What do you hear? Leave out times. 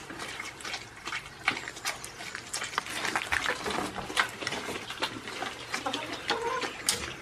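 Goats crunching and chewing slices of fresh fruit fed from the hand: a steady run of many short, crisp crunches.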